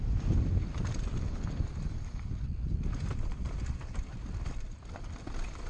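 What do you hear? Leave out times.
Wind buffeting the microphone over the rumble of a downhill mountain bike's knobby tyres rolling fast over loose gravel, with scattered clicks and clatter from stones and the bike rattling over the bumps.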